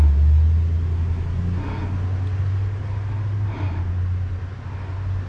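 Steady low mechanical hum, like an engine running, that holds level throughout.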